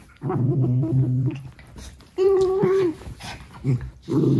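Shiba Inu dogs play-fighting: a low wavering growl, then a short higher-pitched whine, then another growl near the end.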